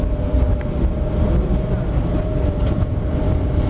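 Biomass sawdust burner test-firing: the large flame jetting from its nozzle gives a steady low rumble, with a steady whine above it and now and then a faint crackle.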